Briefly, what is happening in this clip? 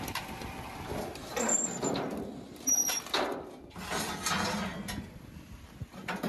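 A damaged Jeep being winched up onto a steel flatbed car trailer, its wheelless front corner on a wooden board skid. A motor runs under scraping, creaking and a few knocks and brief squeaks as it drags up the deck.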